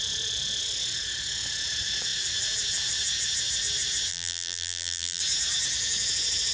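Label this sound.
cicadas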